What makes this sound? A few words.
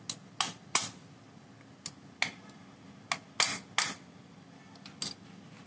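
pliers tapping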